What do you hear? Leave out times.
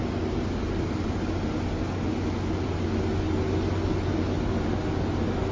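Hitachi-built EF81 electric locomotive rolling slowly in along the platform with a steady hum. It grows gradually louder as it draws close and passes.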